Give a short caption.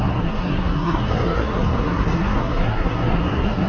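Metro train running between stations, heard inside the carriage: a steady low rumble of wheels on rail.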